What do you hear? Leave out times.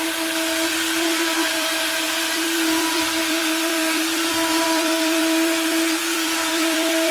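Electric detail sander with a triangular pad running steadily while sanding inside OSB compartments: a constant motor hum over a sanding hiss.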